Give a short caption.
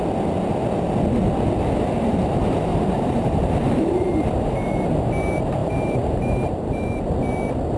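Steady rush of flight wind over the microphone on a tandem hang glider.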